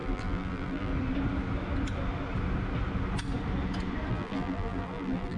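A few light metallic clicks as a brake caliper's pad retaining spring is worked into its slots by hand, over a steady loud mechanical hum.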